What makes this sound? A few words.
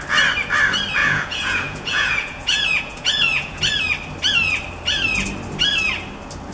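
hawk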